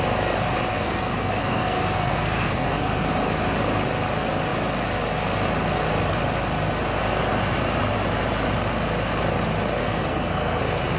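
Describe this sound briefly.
Airbus H135 P3 trauma helicopter with twin Pratt & Whitney PW206B3 turboshaft engines running steadily on the ground, rotor and turbine noise with a steady high whine.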